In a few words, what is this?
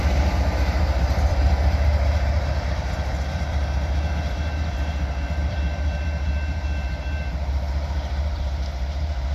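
freight train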